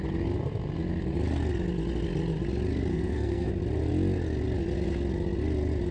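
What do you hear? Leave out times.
Pit bike engine running under way, heard close up, its note wavering a little with the throttle.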